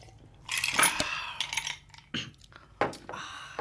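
Ice cubes clinking in a drinking glass and a glass and ceramic mug knocking against a tabletop: a loud clatter of about a second, then several short sharp knocks.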